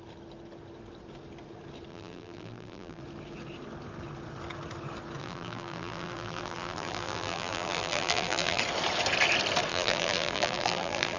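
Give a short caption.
O gauge model goods train running past on garden track.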